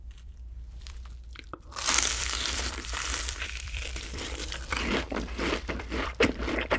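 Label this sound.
cola, eating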